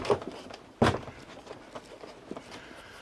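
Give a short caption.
Handling knocks and clicks as the battery cover and NiCad pack of an Amstrad ALT-286 laptop are worked at by hand.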